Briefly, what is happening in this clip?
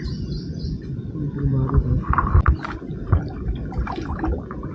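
Water splashing and sloshing in irregular bursts as a fishing net is handled in the water, with scattered sharp knocks.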